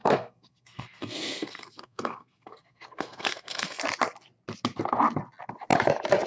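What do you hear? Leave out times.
Plastic shrink wrap being torn and peeled off a sealed trading-card box, crinkling and crackling in irregular bursts, with a few sharp crackles and short pauses.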